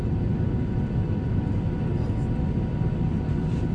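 Cabin sound of a Boeing 737-900ER on the ground, heard from a window seat over the wing: its CFM56-7B jet engines running at a steady low power, a dense low rumble with a few faint steady tones above it.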